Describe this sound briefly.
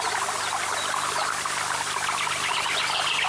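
Running water, an even splashing trickle that grows slowly louder, over a steady low hum.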